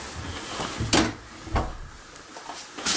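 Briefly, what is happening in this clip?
Wooden cabinet doors and interior doors being opened and closed by hand, with a lever door handle clicking: a string of knocks, clicks and bumps.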